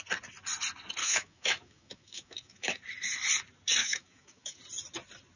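Photocards and clear plastic sleeves handled and slid into binder pocket pages: faint, quick plastic rustles and scrapes with a few light clicks, stopping near the end.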